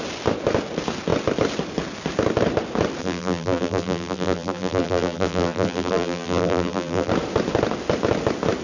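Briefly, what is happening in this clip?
Aerial fireworks going off in a dense, unbroken barrage of bangs and crackles.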